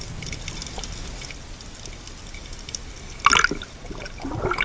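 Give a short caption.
Underwater sound through a diving camera's housing during a breath-hold spearfishing dive.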